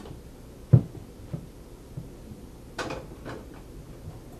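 A pot set down on a gas stove's grate: one low knock about a second in, then a short metal clatter about three seconds in.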